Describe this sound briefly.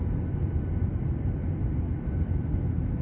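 Steady cabin noise of a jet airliner descending to land, heard from a seat over the wing: a low, even rumble of engines and airflow with faint steady tones above it.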